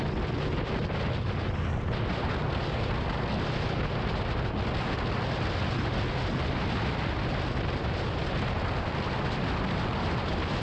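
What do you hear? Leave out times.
Heavy wind buffeting on the camera microphone at highway speed, over the low steady drone of a Yamaha VMAX 1700's V4 engine cruising. The recording is poor, the wind noise swamping much of the engine sound.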